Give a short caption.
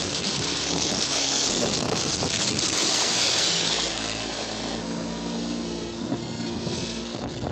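Fishing boat's engine running at speed under a hiss of wind and rushing water.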